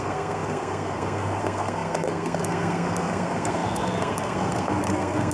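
A cardboard box turned over and handled by hand, with a light tap about two seconds in, over a steady low rumble and hum.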